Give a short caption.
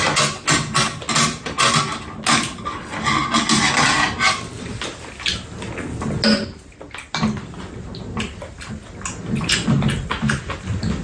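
Spoons and chopsticks clicking and scraping against bowls as two people eat rice-cake soup.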